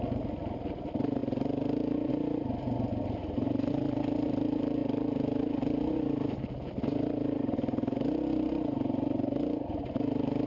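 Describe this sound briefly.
Honda CRF450X single-cylinder four-stroke dirt bike engine running under riding load, its pitch rising and dipping again and again as the throttle is opened and rolled off.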